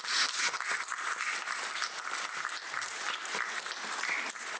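Congregation applauding: many people clapping in a steady, dense applause.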